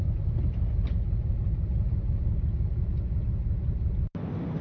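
Ford F-250 pickup's engine running with a steady low rumble, heard from inside the cab as the truck rolls slowly. It cuts off abruptly about four seconds in, giving way to a quieter, thinner background hum.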